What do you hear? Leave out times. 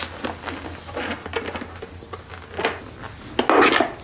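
Handling noises of moped parts: irregular small clicks, knocks and rustling of plastic and metal.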